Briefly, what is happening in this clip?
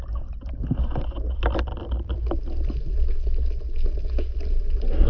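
Water noise heard underwater during a free dive.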